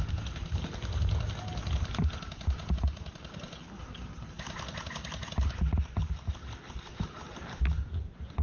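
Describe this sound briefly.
Irregular knocks and clicks with low thumps, some coming in short clusters.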